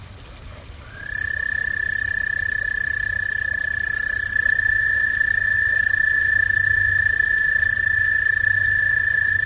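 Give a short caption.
Frogs calling at a pond: long, steady high-pitched trills, two or more overlapping.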